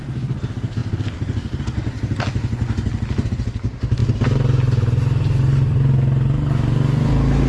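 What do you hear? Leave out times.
Street sounds of a residential lane.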